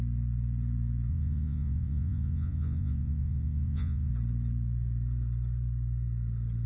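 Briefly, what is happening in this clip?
The diesel engine of a JCB 8008 micro excavator running steadily while the operator works the boom and arm and turns the machine.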